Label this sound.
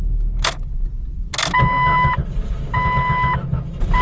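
car chime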